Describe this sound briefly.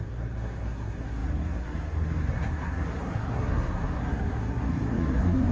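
Steady low outdoor traffic rumble.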